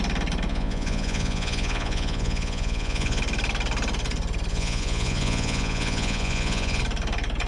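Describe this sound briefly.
Woodturning lathe spinning a cast iron tool-rest post mounted on a large wooden disk, with a handheld turning tool taking an interrupted cut on the out-of-round casting: a loud, harsh, chattering racket as the casting knocks the tool away on every turn.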